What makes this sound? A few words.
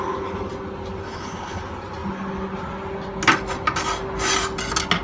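kitchen knife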